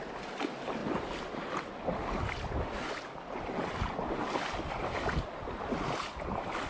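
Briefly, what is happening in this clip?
Shallow river water splashing and sloshing close to the microphone, with wind buffeting it in irregular gusts.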